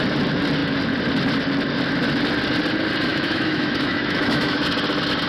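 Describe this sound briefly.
A 1979 Arctic Cat El Tigre 6000 snowmobile's two-stroke engine running under way, loud and continuous. Its pitch rises and falls gently as the throttle eases on and off.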